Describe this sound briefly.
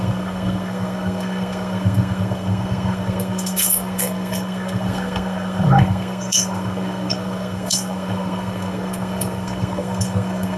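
Food being prepared by hand at a kitchen counter: a handful of sharp clicks and clatters from utensils and containers.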